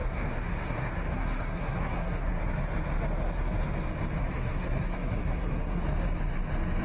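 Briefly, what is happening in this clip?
Aircraft engines running loudly and steadily, a continuous rumble and rush without a clear rise or fall in pitch.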